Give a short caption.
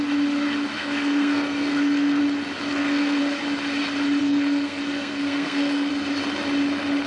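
Boeing 777 twinjet's engines winding down after landing on a wet runway, a slowly falling whine over the steady hiss of heavy rain and spray.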